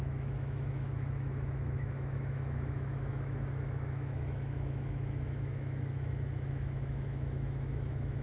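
A ship under way, heard from its open deck: a steady low rumble with an even rushing noise over it.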